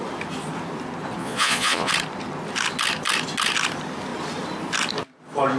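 Camera shutters clicking in quick runs over a steady room background: three clicks about one and a half seconds in, four more around three seconds, and a single one near five seconds. These are press cameras photographing a posed group.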